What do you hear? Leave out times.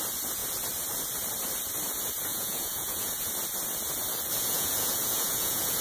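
Plastic media blast nozzle running: a steady hiss of compressed air driving plastic grit against a fiberglass body panel, stripping its paint.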